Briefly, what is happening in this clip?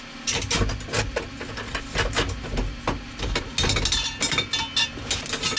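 Handling noise of a painted steering column tube being test-fitted under a car's dashboard.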